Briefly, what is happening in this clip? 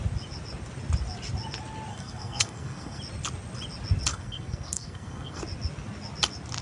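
A person eating land crab: soft chewing thumps and a few sharp clicks from the shell being bitten and handled. Behind it, short high chirps repeat steadily in twos and threes.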